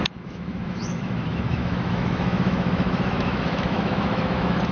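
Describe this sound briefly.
Freight trains rolling past on the rails.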